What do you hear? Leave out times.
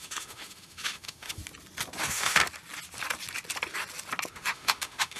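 Small scissors snipping paper in quick, irregular cuts around the petals of a drawn flower, with the sheet rustling as it is turned.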